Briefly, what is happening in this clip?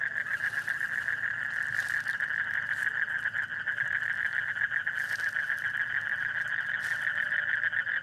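Dense night chorus of frogs: a steady, high, fast-pulsing trill from many calling together.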